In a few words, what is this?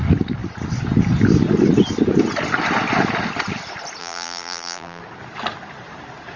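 water splashing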